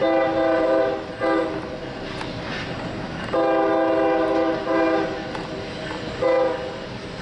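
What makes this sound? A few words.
freight train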